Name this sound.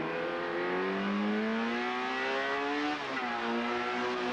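race car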